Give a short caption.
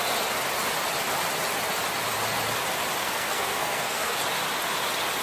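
Steady rain falling on garden grass and leafy plants, an even hiss.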